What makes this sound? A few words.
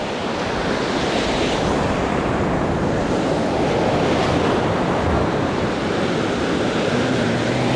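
ocean surf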